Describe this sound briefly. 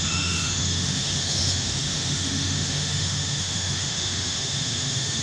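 Outdoor forest ambience: a steady high-pitched insect drone, with a few short faint whistled calls, three or four in two groups early on and a pair later, and some brief rustles and clicks of dry leaves.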